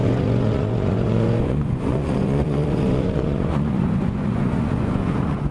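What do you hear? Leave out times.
Honda Click scooter engine running through an aftermarket Akrapovic exhaust with its dB killer removed, under way.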